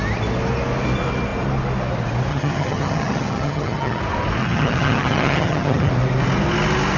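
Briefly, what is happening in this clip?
Street traffic: a heavy vehicle's engine running.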